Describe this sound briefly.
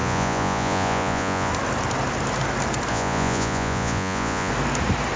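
Steady rustle of a large flock of feral pigeons flapping and shuffling as they feed, over the hum of road traffic.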